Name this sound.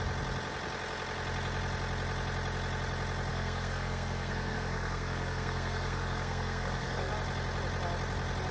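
tractor engine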